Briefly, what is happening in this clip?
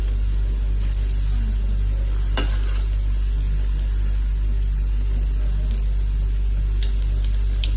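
Potato cheese balls shallow-frying in hot oil on a low flame.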